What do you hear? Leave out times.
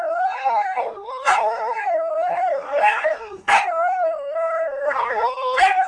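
Siberian Husky puppy howling and yowling excitedly in greeting as its owner comes home.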